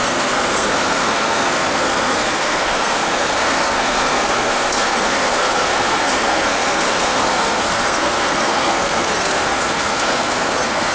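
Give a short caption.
Heavy rain falling steadily, a dense, even hiss of countless drops.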